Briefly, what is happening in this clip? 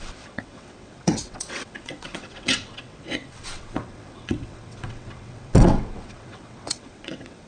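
Small plastic LEGO pieces being placed with steel tweezers and pressed onto a brick-built toy car: irregular light clicks and taps.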